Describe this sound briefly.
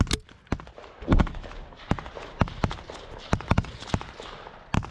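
Small-arms fire at close range: scattered single shots and short bursts of rifle fire.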